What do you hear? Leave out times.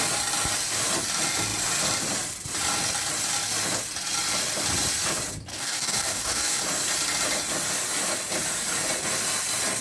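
Manual chain hoist rattling and ratchet-clicking as its hand chain is pulled, with a diesel engine's cylinder block hanging from it, over a steady hiss. The clatter eases briefly a few times.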